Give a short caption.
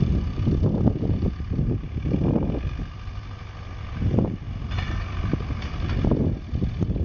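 David Brown 990 Selectamatic's four-cylinder tractor engine running steadily under load as it pulls a mounted reversible plough through the soil, with several gusts of wind buffeting the microphone.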